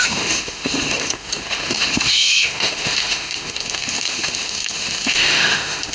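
Boots and hands scuffing and scraping on loose dirt and scree during a downclimb, with many small clicks of stones and a short rushing scrape of sliding grit about two and a half seconds in.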